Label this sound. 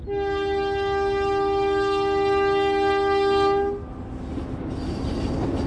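diesel train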